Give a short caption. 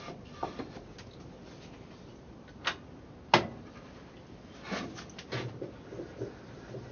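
A block of maple being handled, set down and slid on a table saw's metal top with the saw switched off: a few scattered knocks and scrapes.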